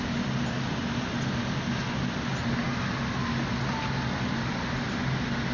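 Chevrolet Suburban's engine running at low speed with a steady low hum as the SUV rolls slowly up and idles.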